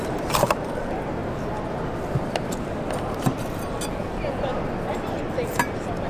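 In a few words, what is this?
kitchen knife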